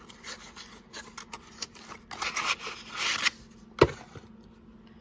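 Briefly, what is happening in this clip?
Cardboard toy-car box being handled and opened.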